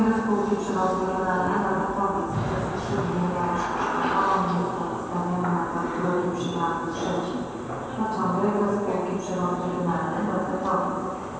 krakow glowny - warten...waiting....esperando..
eingangshalle, dann links abbiegen in den wartesaal
January 2011